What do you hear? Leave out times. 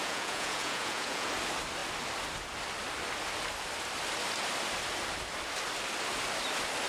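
Rough surf breaking in strong wind, with wind rushing over the microphone.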